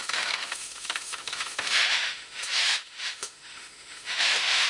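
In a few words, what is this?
rooster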